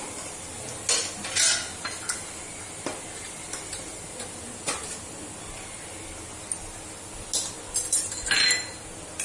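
Hot oil sizzling softly in a small pan as a tempering of whole dried red chillies, cumin and ground fenugreek fries. A few sharp metallic clinks of a spoon against the utensils are heard, clustered most loudly near the end.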